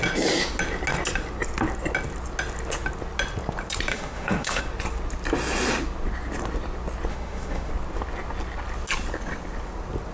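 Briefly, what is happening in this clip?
A person eating stir-fried instant noodles wrapped in roasted seaweed, close to the microphone: irregular chewing and mouth sounds, with wooden chopsticks clicking against ceramic dishes.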